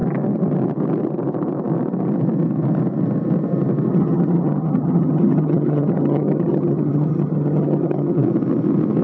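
Steady, loud roar of a Space Shuttle solid rocket booster in powered ascent, picked up by the booster-mounted camera: rocket exhaust and rushing airflow, with no breaks or distinct events.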